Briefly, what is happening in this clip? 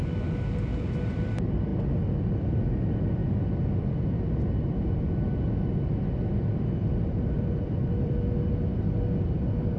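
Steady jet roar heard inside the cabin of a Boeing 737 from a window seat over the wing, during the descent: engine and airflow noise with a constant hum tone.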